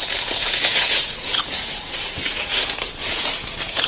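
Cooked instant noodles being tossed and squeezed by hand with their seasoning in a metal bowl, giving an irregular, busy crackling rustle.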